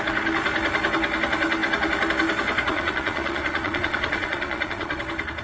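Helicopter rotor beating steadily at about six beats a second over an engine hum, fading away toward the end.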